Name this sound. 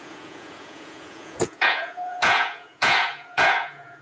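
hammer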